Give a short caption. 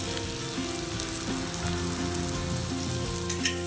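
Spices, chopped onion and green chilli sizzling in hot oil in a kadai while a steel spatula stirs them.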